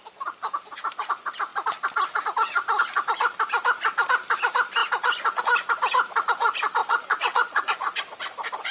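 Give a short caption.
Chukar partridge calling.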